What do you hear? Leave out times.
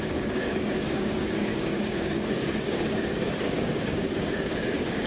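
Class 08 diesel shunter's English Electric six-cylinder engine running steadily under load as it shunts a dead steam locomotive along the track.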